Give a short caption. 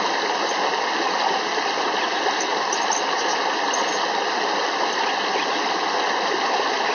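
Shallow creek water running steadily over rocks, an even, unbroken babble.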